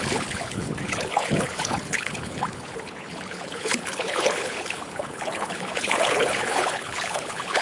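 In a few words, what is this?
wind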